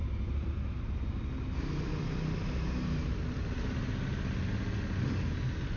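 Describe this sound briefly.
Motorcycle engine running at low speed.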